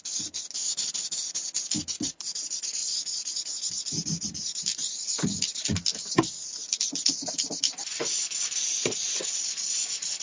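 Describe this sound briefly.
Steady abrasive scrubbing on a part, stopping briefly a few times.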